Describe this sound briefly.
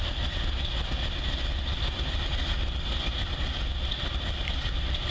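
Diesel-electric freight locomotives running, a steady deep rumble with a constant high-pitched whine on top.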